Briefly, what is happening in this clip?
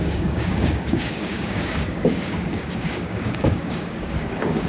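Gloved hands rubbing and pressing on sheet-metal roofing around a chimney pipe: a faint, continuous scuffing and rustling with a few light ticks.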